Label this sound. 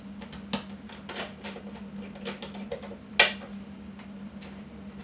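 camera parts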